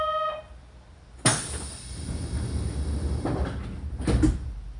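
A train's door-warning buzzer holds a steady tone, then cuts off. About one and a half seconds in, the pneumatic door gear lets out a sudden hiss of air that fades over a couple of seconds. Two thuds follow near the end as the doors shut.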